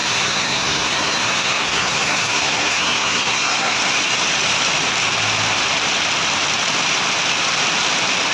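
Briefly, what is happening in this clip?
Steady heavy rain hissing on a paved lane and wet ground.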